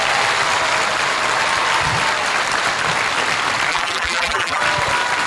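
A large crowd applauding, a dense, steady clatter of many hands clapping.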